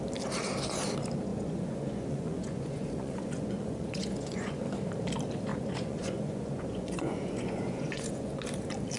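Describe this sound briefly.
Close-miked mouth sounds of a man eating rice and dal by hand: chewing and wet lip smacks, with frequent short sharp clicks. A steady low hum runs underneath.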